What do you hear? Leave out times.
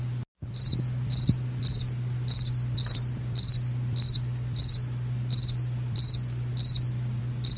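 Cricket chirping.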